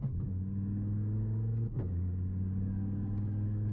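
Twin-turbo Dodge Viper V10 pulling gently through the gears on its air-shifted sequential gearbox, heard from inside the cabin. The engine note climbs slowly, then drops about every two seconds at a quick upshift, each shift marked by a short click.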